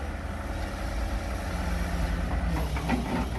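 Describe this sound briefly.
Sumitomo FA S265 hydraulic excavator's diesel engine running steadily under load while the boom, arm and bucket are worked, its hydraulic tone shifting in pitch as the controls move. Sharp metal clanks come a few times.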